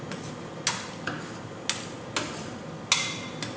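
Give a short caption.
Steel scrapers chopping and scraping a cream and potato-chip ice cream mixture on a metal cold plate. The blades strike the plate in irregular sharp clacks, with scraping in between, over a steady hum.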